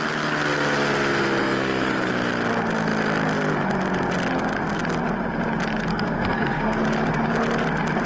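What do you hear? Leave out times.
BMW F800GS parallel-twin engine running at road speed through curves, heard from the bike over steady wind rush. The engine pitch falls and rises slowly with the throttle.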